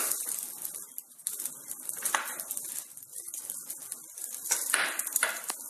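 A steel spoon scraping and clinking against a kadai and a glass bowl as cooked poha is scooped from the pan into the bowl, in a series of separate strokes.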